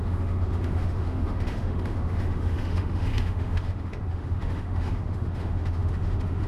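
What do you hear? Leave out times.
Steady low engine and road drone of a motorhome driving, heard inside the vehicle, with frequent clicks and rattles on top.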